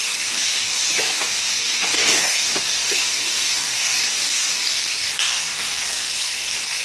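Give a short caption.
Chicken slices and crab sticks sizzling steadily on a round Korean-style grill pan, with a few sharp clicks.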